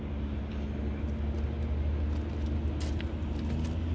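Steady low rumble of heavy truck traffic, with a few short clicks about three seconds in.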